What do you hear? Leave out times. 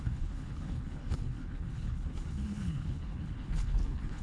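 Steady low rumble of a car's engine and tyres heard from inside the cabin while driving, with scattered faint clicks.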